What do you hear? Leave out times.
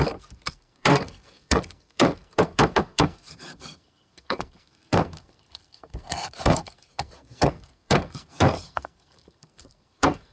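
Heavy cleaver chopping a raw chicken into pieces on a thick round wooden chopping board.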